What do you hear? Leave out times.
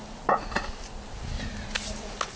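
Scattered sharp clicks and taps, about half a dozen spread irregularly, over a low steady hum.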